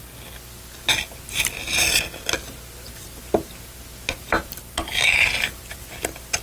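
A knife cutting raw yellow stingray liver in a ceramic bowl: scattered light clicks of the blade against the bowl and two short scraping sounds.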